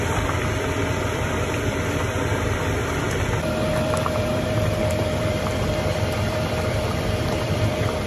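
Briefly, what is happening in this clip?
A steady low rushing hum of kitchen machinery.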